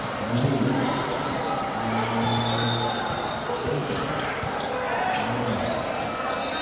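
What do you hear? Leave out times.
A 3x3 basketball game in play: the ball bouncing on the hard court and players' sneakers squeaking, over voices of players and onlookers.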